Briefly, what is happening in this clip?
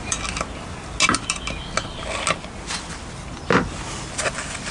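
Scattered light metallic clinks and taps as engine internals are handled inside a small engine's crankcase.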